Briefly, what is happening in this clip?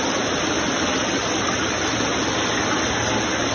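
Steady rushing and splashing of churning water in round plastic fish-rearing tubs full of grouper fingerlings.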